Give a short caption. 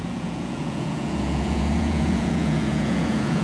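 Natural-gas Autocar ACX garbage truck with a McNeilus ZR side-loader body driving up to the camera.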